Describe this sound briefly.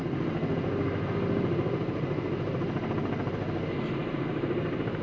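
Kamov Ka-32A11BC coaxial-rotor helicopter running, its twin turboshaft engines and rotors making a dense, steady rapid beat that swells a little in level now and then.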